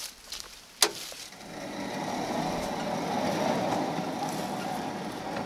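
A sharp click about half a second in, then the steel head carriage of a TimberKing 1220 band sawmill rolling along its track rails as it is pushed by hand, a steady rumbling that swells and then eases off.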